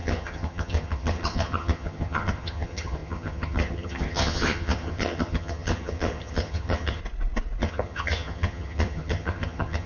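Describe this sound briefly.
Close-miked biting and chewing of a frozen ice cream bar with a hard shell coating: a dense, irregular run of crunches and crackles over a steady low hum.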